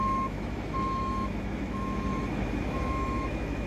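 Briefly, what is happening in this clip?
2018 Bobcat E42 mini excavator's 43-horsepower diesel engine running steadily as the machine moves.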